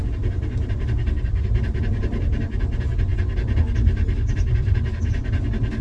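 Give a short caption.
Nursing mother dog panting steadily.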